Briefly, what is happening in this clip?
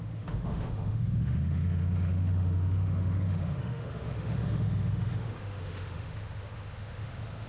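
Four-wheel-drive vehicle's engine running while driving, a low rumble whose revs rise and fall several times, with a few light knocks.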